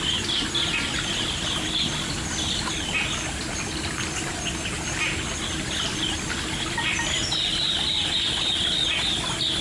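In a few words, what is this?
bee-eater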